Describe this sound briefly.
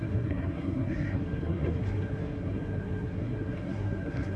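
Tram running on street track, heard from inside the car: a steady low rumble of wheels on rail with steady whining tones from the electric drive.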